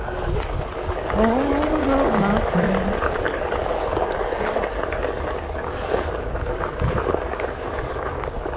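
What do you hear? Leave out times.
A Onewheel electric board rolling along a gravel trail: the hub motor's whine wavers with speed over the crunch of the tyre on gravel.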